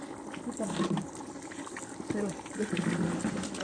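Low, indistinct voices over a wooden paddle stirring thick mole paste as it fries in lard in a glazed clay cazuela, with a few soft knocks.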